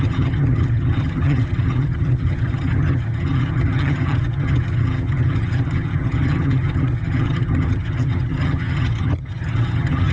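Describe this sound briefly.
Steady, loud rumble of wind and road vibration picked up by a seat-mounted action camera on a moving bicycle, with a few brief knocks.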